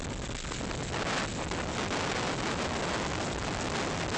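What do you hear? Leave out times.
Vehicle driving along an unpaved road: steady, very loud engine, tyre and wind noise, with wind buffeting the microphone.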